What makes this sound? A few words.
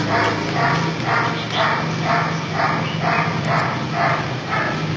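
dog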